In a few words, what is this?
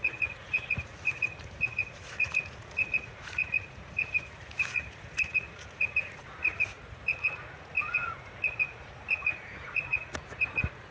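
bird call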